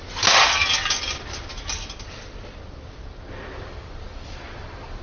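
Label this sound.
airsoft target hit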